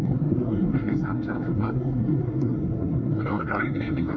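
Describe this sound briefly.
Steady low roar of a Boeing 737-700's jet engines and airflow heard inside the cabin in flight.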